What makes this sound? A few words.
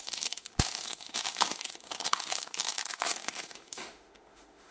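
plastic packaging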